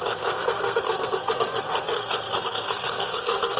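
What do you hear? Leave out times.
Scroll saw running and its blade cutting through a thick wooden blank, a heavy compound cut, with a steady buzz throughout.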